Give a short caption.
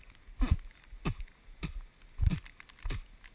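Golf cart driving on a wet road: a steady hum with a hiss from the wet surface.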